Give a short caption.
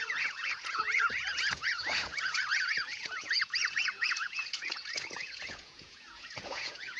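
A flock of domestic geese calling almost without a break: many quick, short, high notes that overlap into a chattering chorus.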